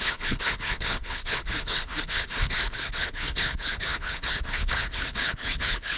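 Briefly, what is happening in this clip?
A hand saw cutting wood.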